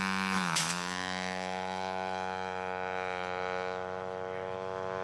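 Small propeller-driven target drone's engine running steadily on its launcher, then a sharp crack about half a second in as it is fired off the catapult rail; the engine note then drops slightly in pitch and slowly fades as the drone flies away.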